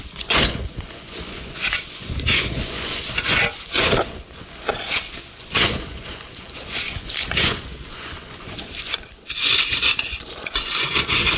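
Shovel digging into packed snow: irregular scrapes and crunches, about one stroke a second, as snow is hollowed out of a quinzee shelter. Near the end a longer hissing spell as loose snow spills out.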